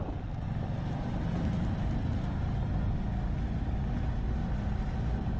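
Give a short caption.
Motorcycle engine running steadily at riding speed on a dirt road, with a continuous rumble of road and wind noise.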